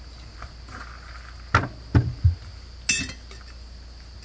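A ceramic mug and a stainless steel tumbler knocked and clinked on a kitchen countertop while tea is made: three short knocks about two seconds in, then one sharper, brighter clink about a second later.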